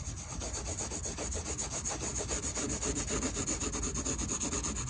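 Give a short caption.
Blue colored pencil scratching across sketchbook paper in continuous back-and-forth shading strokes.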